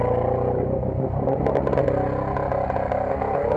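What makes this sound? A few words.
off-road vehicle engine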